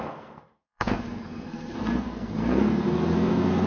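A machine sound fades out into a moment of total silence. A dump truck's diesel engine then starts abruptly, dips, and rises into a steady run.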